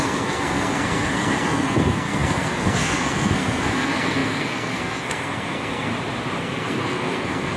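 Truck-mounted mobile cranes' diesel engines running steadily with a low rumble, with a few short knocks about one and a half to three and a half seconds in.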